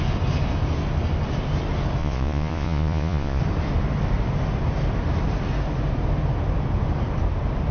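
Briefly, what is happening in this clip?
Steady low outdoor rumble.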